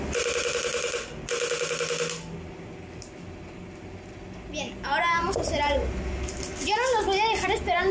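Battery-powered gel blaster's motor and gearbox cycling in two bursts of just under a second each, a rapid buzzing rattle of about a dozen pulses a second, fired dry before its gel-ball magazine is attached.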